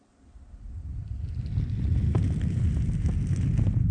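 Hands rubbing and brushing right against the microphones of a TASCAM handheld recorder: a low rumbling hiss that swells in after a brief silence, with light skin clicks.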